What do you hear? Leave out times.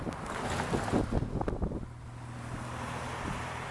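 Wind buffeting the microphone in irregular gusts.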